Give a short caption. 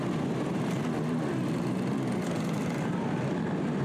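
Several quarter midget race cars' small single-cylinder engines running together, loud and continuous, their pitches rising and falling as the cars circle the oval.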